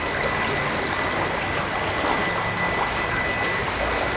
Lindenpl., Bad Berka, Deutschland - River through the city in Spring
A binaural recording.
Headphones recommended for best listening experience.
Anthropophonic phenomena can be observed layered within the space as the river keeps flowing. A few bird life can also be monitored.
Recording technology: Soundman OKM, Zoom F4.
Thüringen, Deutschland